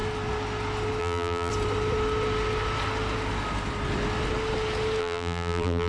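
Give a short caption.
New Holland T7.315 tractor's six-cylinder diesel running under load as it pulls a seven-furrow plough past, with a steady whine over the engine's rumble.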